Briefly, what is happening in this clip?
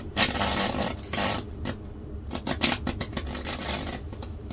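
High-voltage fractal-burning electrodes sizzling and crackling as current arcs and burns through a wetted English cedar board.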